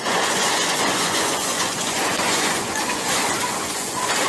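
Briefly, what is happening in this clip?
Storm wind blowing hard in a steady roar that swells in gusts.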